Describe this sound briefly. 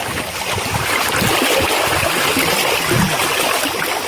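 Small waves lapping and splashing against shoreline rocks, a steady uneven wash of water.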